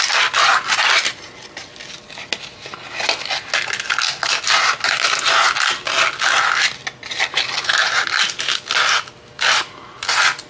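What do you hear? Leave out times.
100-grit sandpaper rubbed in quick back-and-forth strokes along a brass pen-kit tube, scuffing the metal so the glue will grip.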